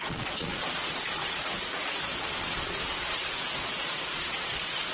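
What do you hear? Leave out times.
Steady rain with many individual drops striking.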